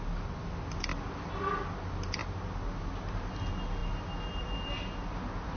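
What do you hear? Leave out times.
Three sharp single clicks of a computer mouse, well apart, over a steady low room hum.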